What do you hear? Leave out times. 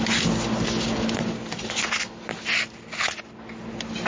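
Scattered clicks, scrapes and rubbing as hands work a quick-disconnect tool on an AC line fitting, over a steady low hum.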